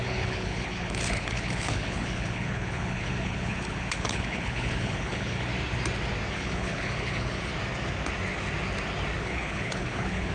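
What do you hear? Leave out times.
Seam ripper cutting the stitches of a sail slider's webbing strap, with the sailcloth being handled: scattered small clicks and snips over a steady low background hum.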